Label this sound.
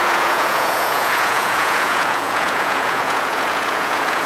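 motorcycle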